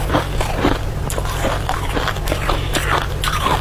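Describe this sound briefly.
Crushed ice being chewed close to the microphone.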